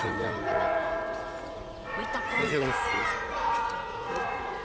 Taranto, Province of Taranto, Italy - Children curious about us, our friends and the sound recoder
Children from the old town of Taranto, playing in Largo San Martino, check at me, fabio and other people with us. They ask us what we were doing and other information, then they get curious about the recorder and start to interact.
Recorded for Taranto Sonora, a project headed by Francesco Giannico.